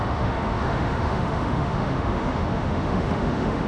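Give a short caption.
Heavy trucks driving slowly past on a wet road.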